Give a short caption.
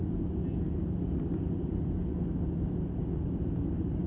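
Jet airliner cabin noise in flight, heard from a window seat beside the underwing engine: a steady, low rush of engine and airflow noise with a constant low hum.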